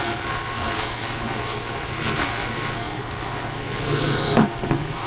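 Steady background hiss with faint handling sounds on a work table; about four seconds in, a single sharp tap as a small glass vase is set down on a cutting mat.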